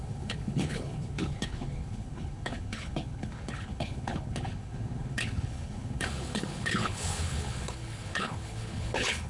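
Metal spatula scraping and clanking against a wok as minced pork and holy basil are stir-fried, with a sizzle underneath. The clanks come thick and fast, louder from about six seconds in as the wok is tipped and the food scraped out.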